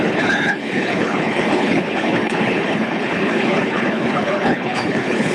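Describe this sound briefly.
Steady running noise of the Amrit Bharat Express at speed, heard from an open door.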